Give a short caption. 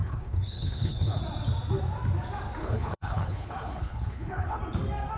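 Youth basketball game sounds in a large gym: a basketball bouncing on the hardwood floor and footwork on the court, with indistinct voices of players and spectators echoing in the hall.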